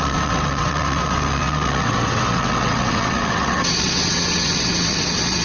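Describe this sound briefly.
A small engine running steadily.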